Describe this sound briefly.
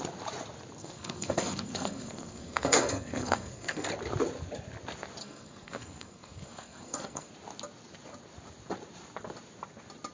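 Washing up by hand at an outdoor basin: water splashing and sloshing, with irregular clinks and knocks of dishes and utensils.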